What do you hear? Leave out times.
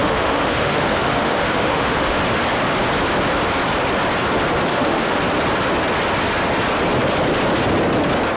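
A long string of firecrackers going off in a dense, continuous rapid crackle of bangs.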